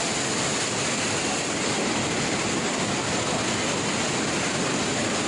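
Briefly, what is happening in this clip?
Small waterfall and mountain stream rushing steadily over rocks.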